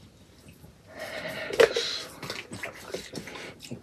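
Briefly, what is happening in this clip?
A person breathing hard and gulping water from a plastic bottle, in distress from the burn of an extremely hot chip.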